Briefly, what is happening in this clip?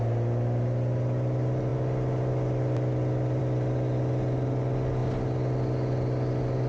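Cirrus SR20's piston engine and propeller coming up to full takeoff power.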